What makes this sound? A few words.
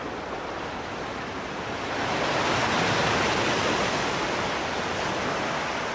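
ambient noise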